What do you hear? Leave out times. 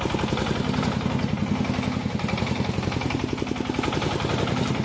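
Changchai single-cylinder diesel engine on a power tiller being started.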